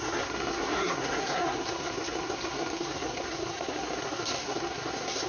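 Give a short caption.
Rover 25's 1.6 four-cylinder petrol engine idling steadily, its newly fitted power boost valve set to the point where the sound of it sucking in extra air has stopped.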